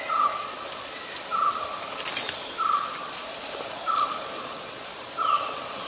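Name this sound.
bird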